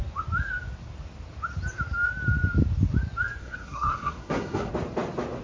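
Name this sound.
whistle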